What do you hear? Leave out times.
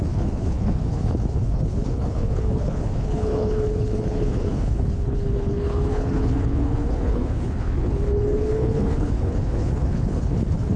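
Heavy wind buffeting on an exterior camera microphone at track speed, with the McLaren 650S's twin-turbo V8 faintly underneath, its engine note climbing and dropping back several times.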